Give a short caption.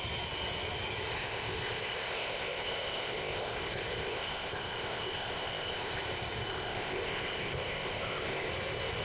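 Electric motors and gear trains of several scale RC crawler trucks whining steadily as they wade through a shallow stream, over a constant hiss of water. The high whine fades in and out as the trucks pass.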